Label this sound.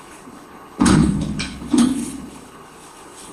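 loaded barbell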